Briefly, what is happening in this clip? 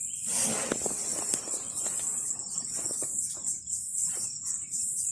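Steady high-pitched insect chorus in the bush.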